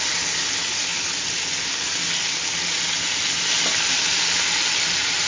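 Chimichurri-coated shrimp sizzling steadily in hot olive oil in a stainless-steel skillet.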